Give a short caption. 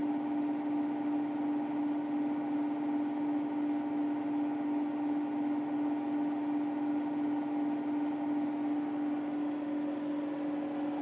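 Indesit Innex BWE91484 washing machine in its final spin, the drum held at a constant high speed.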